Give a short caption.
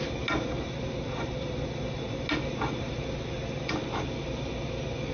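A metal spoon clicking against a stone-coated pan a few times over a low steady hum.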